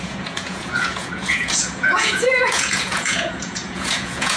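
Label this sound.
voice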